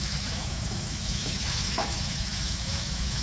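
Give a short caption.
Bacon sizzling as it fries in a stainless steel pan.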